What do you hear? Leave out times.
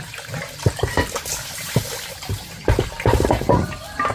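Water splashing and pouring while pots and a plastic basin are washed.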